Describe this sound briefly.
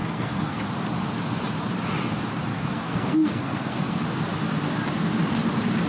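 Boston Terrier whining.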